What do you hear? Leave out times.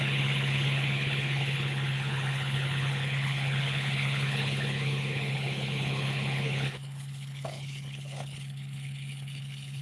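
Three-cylinder Yanmar water-pump engine running at a steady hum while pumping water for irrigation.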